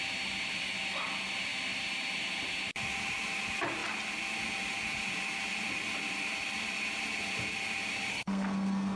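Woodworking machinery running steadily: a sliding table saw's motor and blade spinning, with a brief falling squeak about three and a half seconds in. Near the end the sound changes abruptly to a steadier low hum from a conveyor-fed surfacing machine.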